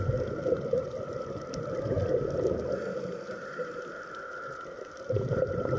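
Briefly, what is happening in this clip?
Muffled water sound picked up by a camera held underwater: a low, uneven rushing and gurgling that swells and eases.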